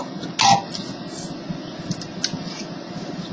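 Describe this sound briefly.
An HP 6530b laptop being handled on a desk: scattered plastic clicks and knocks.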